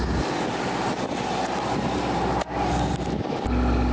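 A dive boat's engine running with a steady hum, under a low rumble that falls away about half a second in and comes back near the end. A single knock about two and a half seconds in.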